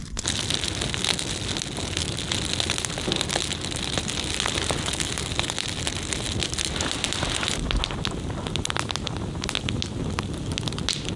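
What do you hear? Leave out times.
Wood campfire of split logs burning, crackling with frequent sharp pops and snaps.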